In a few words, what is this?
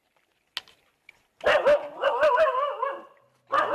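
puppy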